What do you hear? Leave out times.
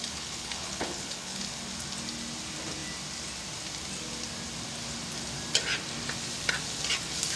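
Minced garlic frying in hot oil in a nonstick wok with a steady sizzle.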